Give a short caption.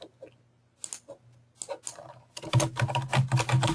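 Typing on a computer keyboard in bursts.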